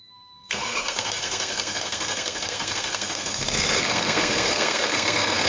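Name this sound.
car engine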